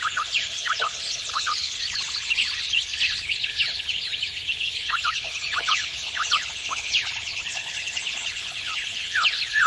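A chorus of birds chirping and calling with many short, quick notes, over a steady high-pitched trill of insects.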